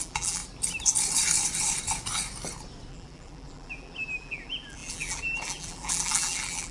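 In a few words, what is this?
palette knife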